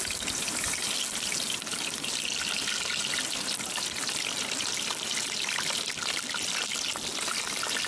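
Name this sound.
frying chicken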